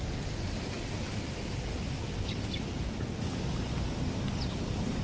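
Wind buffeting the microphone: a steady, fluctuating low rumble with a hiss over it.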